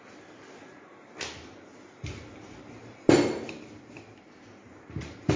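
Wooden rolling pin rolling out dough on a tabletop, knocking against the table about five times, loudest about halfway through, over a soft rolling rumble.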